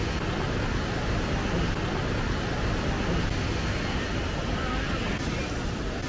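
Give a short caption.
Steady outdoor wash of sea surf breaking on rocks, mixed with wind on the microphone, with faint voices of people nearby.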